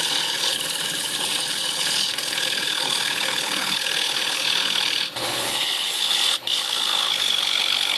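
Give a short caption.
Bowl gouge cutting into a spinning maple bowl on a wood lathe: a steady, rough scraping hiss as the tool peels shavings off the wood.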